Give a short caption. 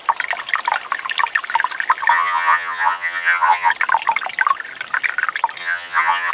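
Shallow stream water trickling and gurgling over rocks and sand, a steady dense run of small drips and splashes.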